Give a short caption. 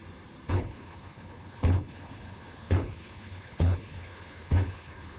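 Jet dragster's turbine running at the starting line.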